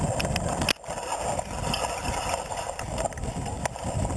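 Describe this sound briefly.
Wind buffeting a mountain bike's mounted action-camera microphone as the bike rolls fast down dirt singletrack, the low rumble swelling and fading, with tyre noise and small clattering rattles from the bike over the bumps.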